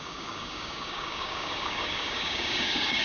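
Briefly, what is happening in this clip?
A Deutsche Bahn InterCity push-pull train passing on the rails, pushed by a Class 101 electric locomotive at the rear. The rolling wheel noise builds as the train approaches.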